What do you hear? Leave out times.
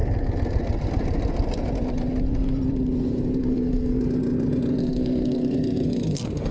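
Ural Tourist sidecar motorcycle's flat-twin engine running on the move, its pitch rising and falling with the throttle.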